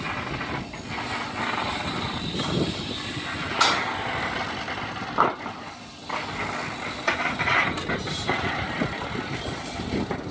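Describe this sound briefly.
Steel scaffolding of an outdoor stage being put together: a few sharp metal clicks and knocks.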